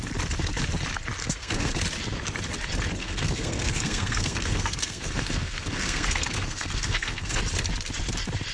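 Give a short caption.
Mountain bike riding fast down a rocky, loose-gravel trail: tyres crunching over rock and stones.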